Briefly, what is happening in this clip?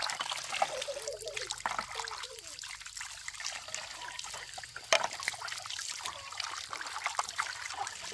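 Water trickling and splashing steadily, with many small clicks and drips.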